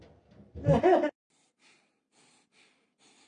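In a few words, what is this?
human voice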